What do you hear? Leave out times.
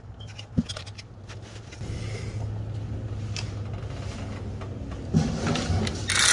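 Scattered small metal clicks and scrapes of the water pump bolts being handled and started into the engine by hand.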